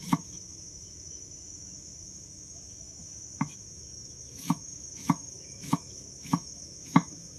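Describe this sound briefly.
Cleaver chopping banana-stem core on a wooden cutting board.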